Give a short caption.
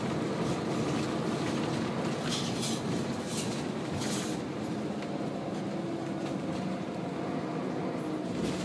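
Scania L94UB bus's diesel engine and ZF automatic gearbox heard from inside the passenger cabin while driving: a steady engine drone, with a few sharp knocks and rattles from the body.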